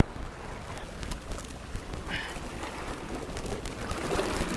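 Seawater washing and splashing among jetty rocks, with scattered sharp clicks and knocks, the loudest about a quarter second in.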